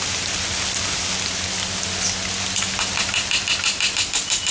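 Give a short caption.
Steady rain hiss.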